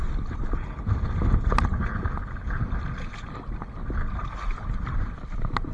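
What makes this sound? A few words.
waves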